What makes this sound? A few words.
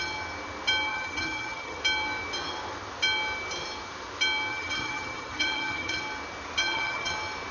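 crossing bell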